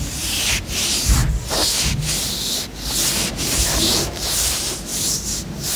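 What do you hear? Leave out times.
Fingers rubbing and scratching through hair and over the scalp and neck in a head massage, a steady run of short brushing strokes with a few louder clicks.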